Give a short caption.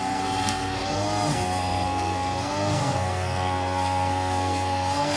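A small engine running steadily, its pitch rising and falling back briefly several times as it is revved.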